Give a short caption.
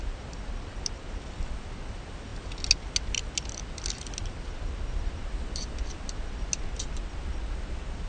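Metal clinks of a climbing quickdraw's carabiners being handled at a bolt hanger.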